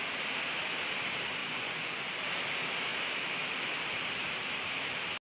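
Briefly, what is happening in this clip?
Very heavy rain pouring steadily onto wet ground, puddles and leaves, broken by several brief silent gaps where the takes are cut together.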